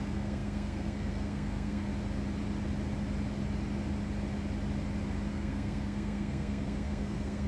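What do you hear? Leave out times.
Scania K310UA articulated bus's diesel engine heard from inside the passenger cabin, idling with a steady low hum.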